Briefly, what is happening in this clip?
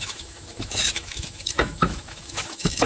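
Irregular metallic clinks and knocks as a heavy steel RV wheel with its tire is shifted and worked onto the hub by hand.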